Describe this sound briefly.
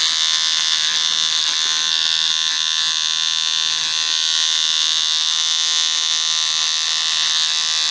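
Electric beard trimmer buzzing steadily as it cuts moustache hair along the upper lip line, with a few brief dips in level as the blade meets the hair.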